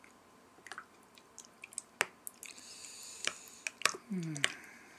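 A spoon scooping thick soy-milk yogurt in a glass measuring beaker: several sharp clicks of the spoon knocking the glass, with wet, squishy scraping between. A short falling hum from a voice a little past the middle.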